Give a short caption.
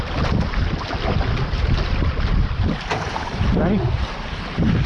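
Wind buffeting the camera microphone over the rush of water along a Taipan 5.7 catamaran's hull under sail, with a few brief splashing surges.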